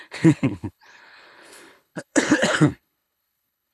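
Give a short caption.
A person coughing in several short fits.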